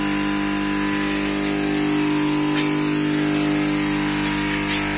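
Steady machine hum at several fixed pitches, like an electric motor or blower running, with a few faint ticks around the middle and near the end.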